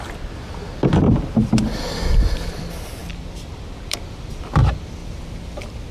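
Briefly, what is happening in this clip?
A canoe on the water: water moving around the hull.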